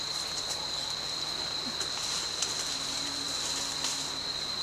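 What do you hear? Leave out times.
Steady high-pitched drone of insects such as crickets, with a few faint rustling clicks.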